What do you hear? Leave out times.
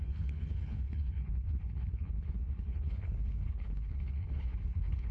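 Enduro race car's engine running hard under a heavy low rumble.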